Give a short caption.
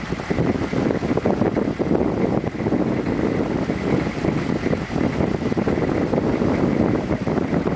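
Rushing glacial river water mixed with wind buffeting the microphone: a steady, rough noise that flickers in loudness.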